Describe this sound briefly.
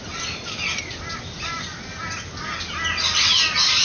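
Several birds chirping and calling.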